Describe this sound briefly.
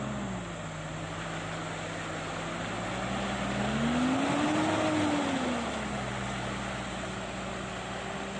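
Mitsubishi Strada Triton pickup's engine pulling through deep mud, with tyres churning mud under the engine note.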